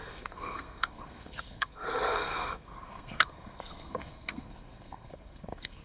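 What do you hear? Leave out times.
Eating by hand: fingers working rice and tender pork, with scattered wet mouth clicks and chewing.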